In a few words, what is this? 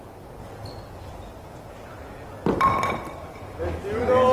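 bowling pins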